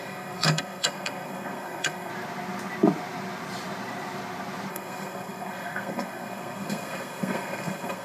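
About five sharp clicks and knocks of handling inside a glass terrarium, the loudest less than half a second in and the last about two and a half seconds in, then only quiet room tone.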